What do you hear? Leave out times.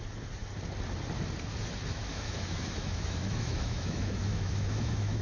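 A vehicle's engine running steadily at low speed while it fords a swollen river, with rushing, splashing water against the body and wind noise on the microphone.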